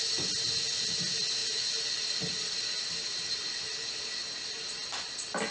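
Steady machine hiss with a high whine, slowly fading. A lower hum dies away about four seconds in, and a couple of light knocks come near the end.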